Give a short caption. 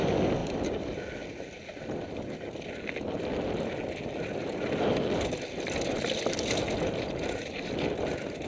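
Downhill mountain bike descending a rocky dirt trail: wind rushing over the microphone and tyres rolling over dirt and loose rock, with scattered knocks and rattles from the bike.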